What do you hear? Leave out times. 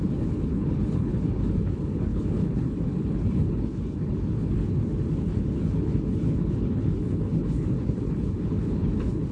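Steady low cabin noise of an Airbus A320-214 in descent, heard inside the cabin: its CFM56-5B engines and the airflow over the fuselage, with no change in level.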